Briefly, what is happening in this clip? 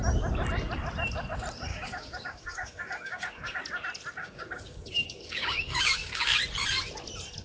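Birds calling around a waterhole: long runs of rapid repeated trilling notes, short high whistles, and several bursts of shrill chattering.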